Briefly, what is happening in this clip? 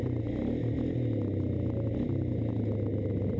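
Quad (ATV) engine running steadily under throttle as it climbs a trail.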